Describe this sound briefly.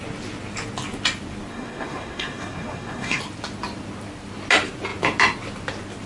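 Sparse, soft clicks and taps of eating: a fork scraping and tapping on a platter of fried rice, with small mouth sounds.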